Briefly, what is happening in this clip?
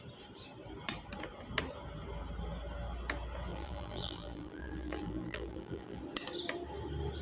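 Irregular sharp clicks and taps as the metal hook and fabric strip are worked by hand, with small birds chirping now and then in the background.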